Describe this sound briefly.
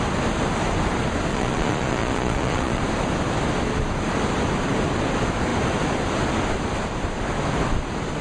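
Flooded James River rapids rushing: a loud, steady roar of churning whitewater.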